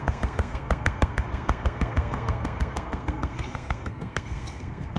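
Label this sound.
cat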